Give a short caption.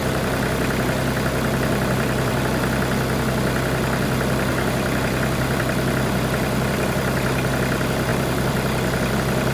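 Kubota D1703 three-cylinder diesel engine idling steadily.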